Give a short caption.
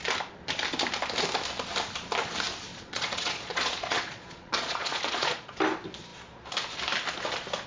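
A shipping package being torn open and rummaged through: its box and wrapping crinkle, crackle and tear in irregular fits and starts.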